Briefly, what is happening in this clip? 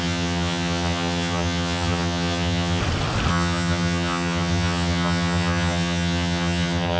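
Steady hiss of rain and dripping water, with a Toyota 4Runner crawling up the wet gravel trail.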